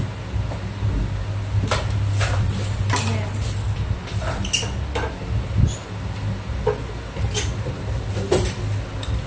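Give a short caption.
Handling noise from an LK 8032A hot air gun's plastic housing being gripped, picked up and turned over on a wooden table: a scatter of short knocks and clicks, several times, over a steady low hum.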